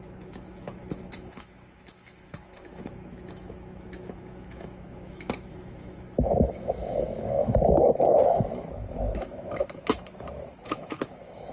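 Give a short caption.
Light, irregular clicking of a socket wrench snugging up the stock bolt of a Remington 870 shotgun.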